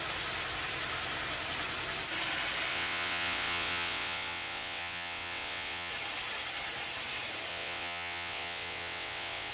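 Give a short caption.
Band sawmill blade running through a large teak log, a steady hissing noise. Its texture shifts abruptly a few times.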